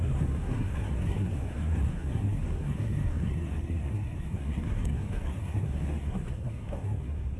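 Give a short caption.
Tornado winds buffeting a freight locomotive's cab.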